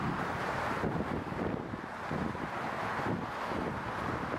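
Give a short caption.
Steady road traffic noise: cars passing continuously on a bridge roadway.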